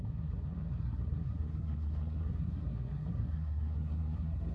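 Second-generation Dodge Ram 1500 pickup engine idling steadily, low-pitched and even.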